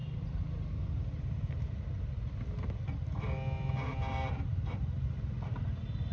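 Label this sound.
car engine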